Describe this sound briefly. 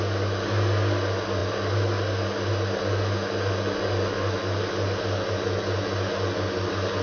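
Electric blender motor running, churning milk and frozen cherries; with the frozen fruit in the jar the machine seems to be labouring.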